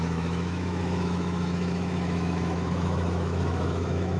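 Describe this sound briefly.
Heavy truck's diesel engine idling steadily, a low, even hum that holds one pitch with no revving.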